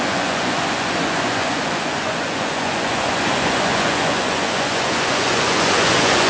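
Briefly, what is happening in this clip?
Waterfall.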